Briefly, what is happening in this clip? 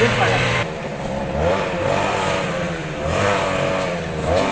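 A small engine runs throughout, its pitch rising and falling over and over, with people's voices underneath.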